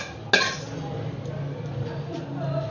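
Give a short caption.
Metal scraping and knocking on a kadhai as roasted coconut and sugar are tipped and scraped out of it into a steel pot.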